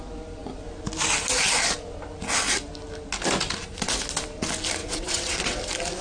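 Black plastic courier wrapping and packing tape crinkling and tearing as they are pulled open by hand, in irregular rustles with a few sharp rips.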